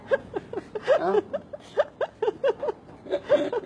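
A woman laughing in runs of quick, high-pitched bursts, about four a second, with short breaks between runs.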